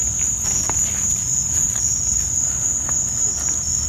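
Steady, high-pitched chorus of evening insects, with a few faint taps.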